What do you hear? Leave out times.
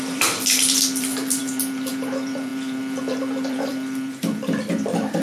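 Shower water running with a steady hum while the stepper-driven valve is turned toward off.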